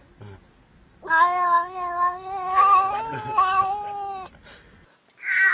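Black-and-white cat yowling up at the camera: one long drawn-out meow of about three seconds, its pitch wavering. Near the end comes a short harsh, hissy sound.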